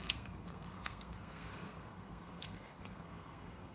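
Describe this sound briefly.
Lego Technic plastic parts being handled and pressed together: scattered, irregular sharp clicks and snaps.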